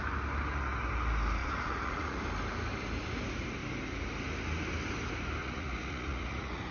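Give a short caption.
Level crossing warning alarms sounding steadily while the barriers are down, over a continuous low rumble.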